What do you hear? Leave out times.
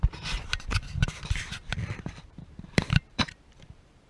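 Handling noise as the camera is moved and repositioned.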